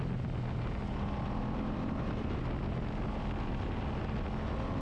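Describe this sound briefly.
Ducati S4RS motorcycle's L-twin engine running hard under way. The revs climb and drop several times as it accelerates through the gears and backs off.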